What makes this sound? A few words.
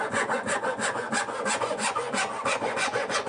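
hand saw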